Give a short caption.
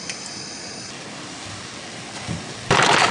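Plastic cling wrap crinkling in several loud bursts as it is stretched over a tray.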